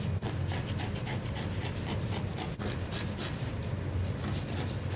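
Barbed felting needle stabbing repeatedly into a core-wool bird body, a quick run of faint soft ticks, about four a second, over a low steady hum.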